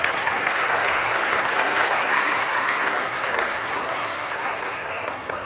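Audience applauding: many hands clapping, swelling at once and slowly tapering off toward the end.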